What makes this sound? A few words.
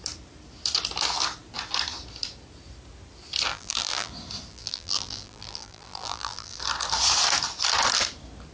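rustling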